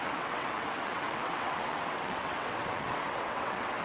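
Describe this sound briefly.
Steady hiss of road traffic, tyres on wet roads, with no single car passing out clearly.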